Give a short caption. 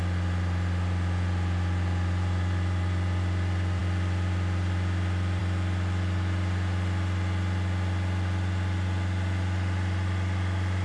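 2020 Ford Transit's diesel engine idling steadily at an unchanging speed, warming up before a forced DPF regeneration.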